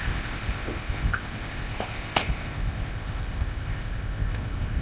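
Egg sizzling as it goes into the hot oil of an aluminium kadai, a steady frying hiss, with a single sharp tap about two and a half seconds in.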